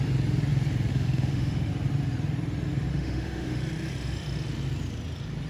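Motor vehicle engine running close by, a steady low rumble that eases slightly about two-thirds of the way through.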